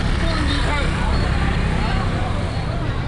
Many old people are lining up to collect rice, Traffic Sound, Temple in the square